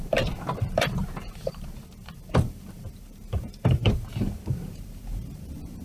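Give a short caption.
Car interior while driving slowly on a rough dirt road.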